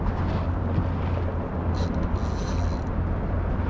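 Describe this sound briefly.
Fishing reel being cranked during a fish fight.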